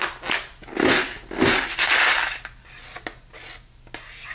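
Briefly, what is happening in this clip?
Crinkling, crackling handling noises in several bursts.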